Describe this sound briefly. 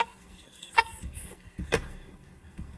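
A woman laughing almost silently, in short high gasps.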